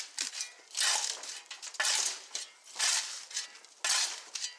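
A shovel blade scraping across asphalt and digging into a pile of loose dirt and rock, in quick strokes about once a second, five in a row.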